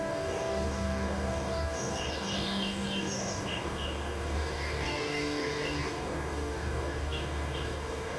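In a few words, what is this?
bird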